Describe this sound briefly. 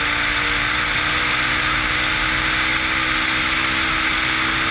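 Off-road vehicle engine running under throttle on a gravel track.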